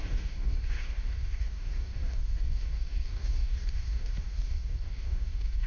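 Wind buffeting the microphone with a heavy low rumble, over irregular water splashes and sloshing as lemon sharks thrash at the surface.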